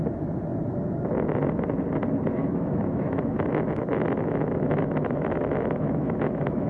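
Steady roar of a jet airliner's engines and rushing air heard from inside the cabin in cruise flight, with scattered light clicks on top.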